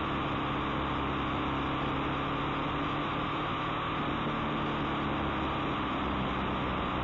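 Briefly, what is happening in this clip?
Motorcycle engine running at road speed, its pitch rising and falling as the throttle opens and closes through the bends, under heavy wind noise on the microphone. Loud, near the top of the recording level throughout.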